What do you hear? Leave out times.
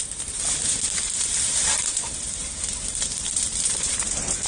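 Open fire burning in dry brush and leaves, crackling with many irregular sharp pops over a steady high hiss.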